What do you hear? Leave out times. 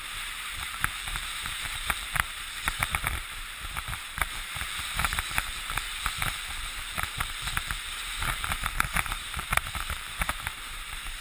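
Wind rushing and buffeting over a GoPro camera's microphone during a downhill ski run, with skis hissing and scraping over groomed snow. An uneven, gusty rush broken by frequent small knocks.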